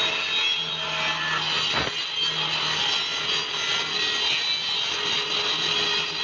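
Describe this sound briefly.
Table saw running and ripping thin wooden strips fed through a push jig.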